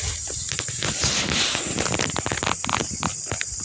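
Footsteps swishing and crackling through grass, irregular and busiest in the second half, over a steady high-pitched drone of insects.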